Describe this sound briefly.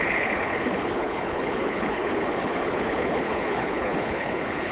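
Radio-controlled model trucks and construction machines running.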